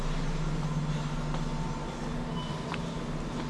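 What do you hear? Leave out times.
Supermarket ambience: a steady low mechanical hum of the store's ventilation and refrigeration, with a few faint short beeps.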